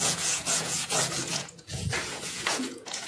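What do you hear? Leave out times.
Fast back-and-forth hand scrubbing on a refrigerator door's plastic and rubber seal.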